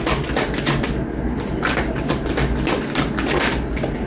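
A deck of oracle cards shuffled by hand: a run of soft, irregular card flicks and slaps, several a second.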